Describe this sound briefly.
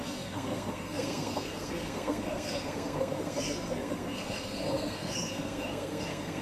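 Steady rush of flowing water with small birds chirping and squeaking over it in short, frequent calls.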